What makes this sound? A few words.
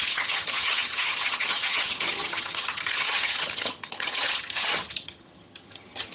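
plastic wrapper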